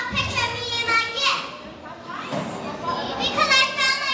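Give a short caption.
Children's high-pitched voices calling out in several short phrases, with short gaps between them.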